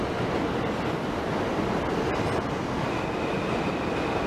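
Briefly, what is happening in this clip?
New York City subway train running over an elevated steel viaduct: a loud, steady noise of wheels on rails and steel structure, with high-pitched wheel squeals that come and go.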